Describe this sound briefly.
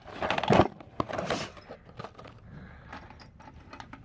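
Hard plastic packaging and a plastic case of metal drill bits being handled.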